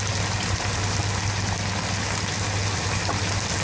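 Chicken and vegetables frying in olive oil in a wide pan: a steady sizzle with small crackles, over a low steady hum.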